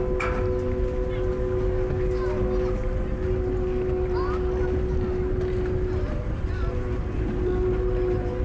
Viña del Mar, Valparaíso, Chile - Tsonami sound performance at laguna Sausalito
Viña del Mar, laguna Sausalito, sound performance for 16 instruments on pedal boats, by Carrera de Música UV and Tsonami artists
(Sony PCM D50, DPA4060)